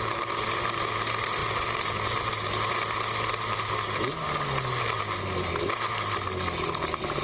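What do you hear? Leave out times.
Modified Yamaha Banshee twin-cylinder two-stroke quad engine heard from on board while riding, with a loud steady rush underneath.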